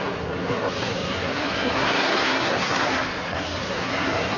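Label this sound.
waves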